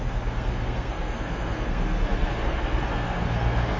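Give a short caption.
Steady outdoor background noise at a railway station: a low rumble under a broad hiss that slowly grows louder, with no single vehicle or event standing out.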